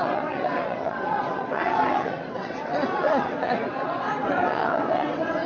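Indistinct chatter of many overlapping voices, a crowd talking with no single voice standing out.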